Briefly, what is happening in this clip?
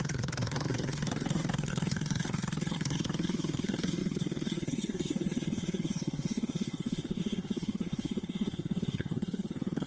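A 49cc gas mini bike's small engine running continuously as the bike is ridden.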